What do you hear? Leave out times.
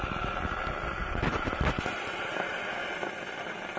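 AEG EA150 espresso machine's dimmer-modded pump running steadily during a double espresso extraction, a humming and hissing sound.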